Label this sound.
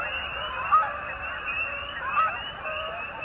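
goose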